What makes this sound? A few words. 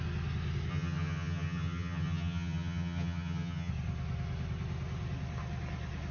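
truck engine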